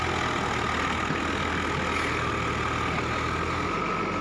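Tractor's diesel engine running steadily at an even speed, a low hum with a steady whine above it.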